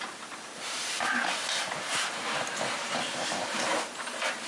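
Hands handling a steel desktop computer case at its rear expansion-slot brackets: a scatter of short scraping, rubbing and clicking sounds, the loudest about one and a half seconds in.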